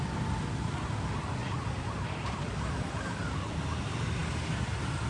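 Steady street-traffic rumble with motor scooters riding past, and a faint siren wavering over it, swinging rapidly up and down for a second or two near the middle.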